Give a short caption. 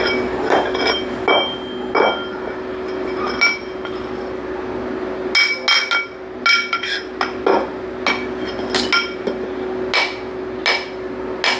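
Light, ringing metal-on-metal clinks at irregular intervals as steel transformer cores, a steel shaft and a steel plate are knocked and set against one another.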